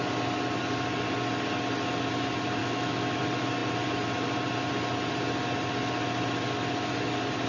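Steady drone of running machinery in a ship's engine room, with several steady whining tones over an even rush of noise.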